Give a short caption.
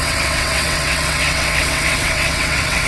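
An engine running steadily at idle, a constant hum.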